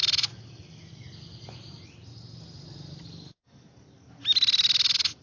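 Crescent-chested babbler (tepus pipi-perak) giving a loud, fast trill twice, each under a second and about four and a half seconds apart, with fainter high whistled notes between.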